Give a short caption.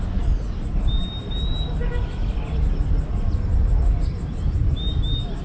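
Wind buffeting the microphone as an uneven low rumble.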